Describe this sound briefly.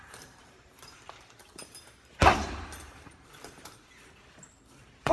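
Boxing gloves punching a hanging heavy bag.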